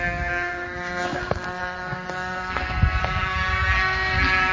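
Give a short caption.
The 30cc engine of a radio-controlled Dauntless model airplane in flight, a distant drone holding steady pitch.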